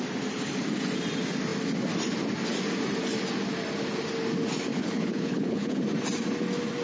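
Steady low mechanical rumble with a constant hum, broken by a few faint sharp clicks.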